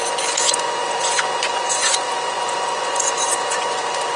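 A knife slicing through taut monofilament polyester screen-printing mesh along the edge of a metal frame: short, scratchy cuts every second or so. A steady faint hum runs underneath.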